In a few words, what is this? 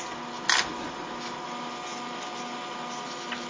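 ratchet wrench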